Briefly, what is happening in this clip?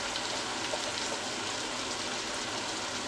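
Steady sizzling hiss from a pot of browned ground chuck on the stove.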